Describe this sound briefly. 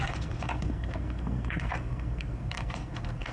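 Protective plastic film being peeled off an iPod Touch's screen and its clear plastic tray handled by fingers: a faint, irregular scatter of small clicks and crackles.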